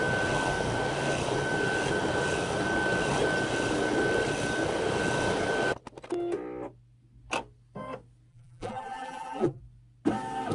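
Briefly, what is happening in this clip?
Baby Lock embroidery machine stitching: a steady whir with a high, even whine.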